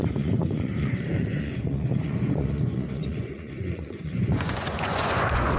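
Electric unicycle's tyre rolling over a gravel path, with low wind rumble on the microphone and small ticks of grit. Near the end a rising whooshing rush of noise builds and peaks.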